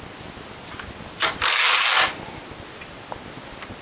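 Neva-2 hand knitting machine: a couple of clicks, then the carriage slid once across the needle bed with a short mechanical rattle lasting under a second, and a faint click later.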